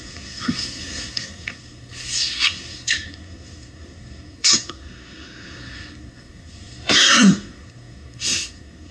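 A single short cough about seven seconds in, the loudest sound here. Around it there are faint rustles and a few sharp clicks of handling.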